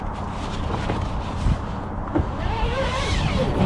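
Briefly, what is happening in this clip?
Hard-shell rooftop tent being closed by hand: fabric walls rustling as they are folded and pushed in, with scattered clicks and knocks from the shell and frame. Wind gusts buffet the microphone several times.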